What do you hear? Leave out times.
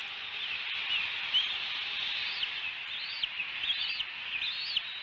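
Birds chirping.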